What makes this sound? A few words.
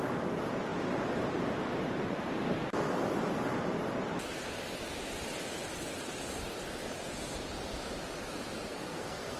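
ocean surf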